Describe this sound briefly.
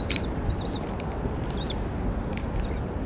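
Steady wind rumble on the microphone.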